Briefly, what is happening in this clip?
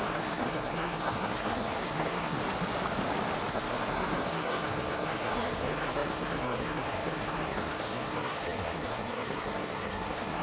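Cascading brook in flood, swollen by tropical-storm rain, its water rushing steadily down the falls.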